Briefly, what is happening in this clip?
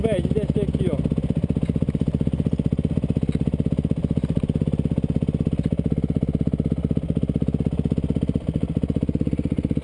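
Dirt bike's single-cylinder engine running steadily close to the microphone.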